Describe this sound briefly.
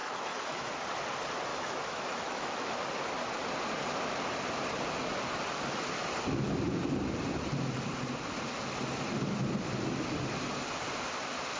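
Heavy rain pouring steadily during a severe thunderstorm.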